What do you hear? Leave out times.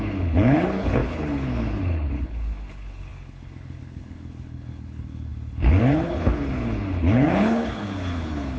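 BMW F30 335i's turbocharged 3.0-litre inline-six, breathing through an aftermarket Fi valved exhaust, blipped from idle while stationary. Each rev rises and falls back quickly: four blips, a pause at idle, two blips, two more, a longer idle.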